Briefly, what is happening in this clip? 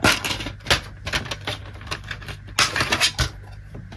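Plastic DVD case being opened and the disc pressed off its centre hub: a run of sharp plastic clicks and snaps.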